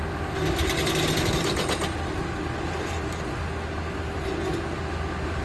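Rail spike driver driving a track spike into a tie: a rapid burst of hammering lasting about a second and a half, over the steady running of the machine's engine. A second burst of hammering starts near the end.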